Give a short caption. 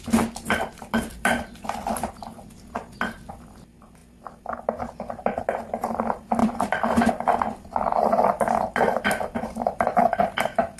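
Stone pestle (tejolote) grinding and pounding a wet green paste in a volcanic-stone molcajete.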